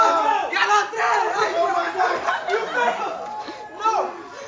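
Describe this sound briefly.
Several young men's voices yelling and shouting over one another as they scuffle.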